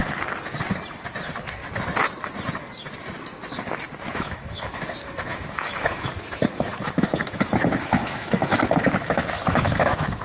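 Horse's hooves clip-clopping on hard ground, a few scattered steps at first, then a quicker, louder run of steps from about two-thirds of the way in.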